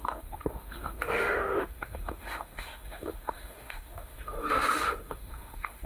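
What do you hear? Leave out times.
Close-miked eating of ice cream: small clicks and wet mouth smacks from a metal spoon and lips.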